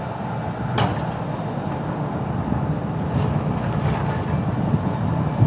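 Ten-ton grapple truck working a gondola of concrete crossties: its engine runs steadily while the grapple tongs are lowered onto the ties, with a sharp metallic clank about a second in, lighter knocks later, and a louder low rumble of knocking near the end.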